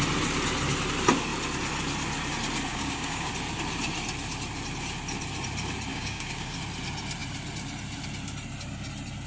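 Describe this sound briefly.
John Deere 5039D tractor's three-cylinder diesel engine running steadily while it drives a baler through rice straw.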